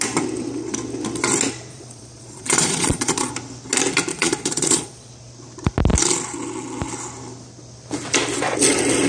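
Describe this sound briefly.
Fidget spinners being spun and knocked together on a tabletop: stretches of rattling whirring broken by many sharp clacks.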